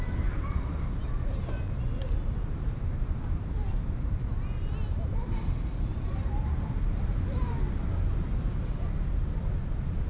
in the Park
Please turn up the volume a little. Binaural recordings, Sony PCM D100+ Soundman OKM II
Zhongzheng District, Taipei City, Taiwan, 1 August 2015